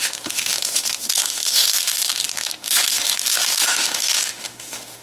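Foil trading-card pack wrapper crinkling as it is torn open and pulled off the stack of cards, in two long spells of crackly rustling that die away about four and a half seconds in.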